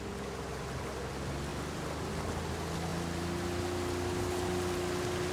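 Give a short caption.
Motorboat engine running, with the rush of water and wind along the moving boat.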